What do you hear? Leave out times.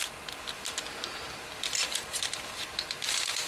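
A 3x3x4 cuboid twisty puzzle being turned by hand, its plastic layers clacking in short clusters of quick clicks with pauses between the moves.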